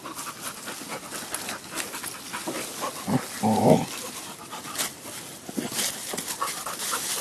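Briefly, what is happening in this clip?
A dog panting.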